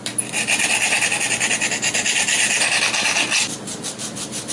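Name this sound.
hand sanding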